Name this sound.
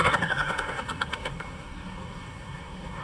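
rooster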